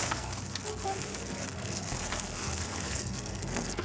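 Pellet cat litter being scooped and stirred in a plastic litter tray with a plastic scoop: a continuous gritty crunching and rustling with small clicks.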